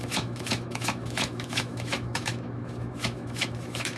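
A deck of tarot cards shuffled by hand, the cards slapping softly about three times a second, with a short pause a little past halfway.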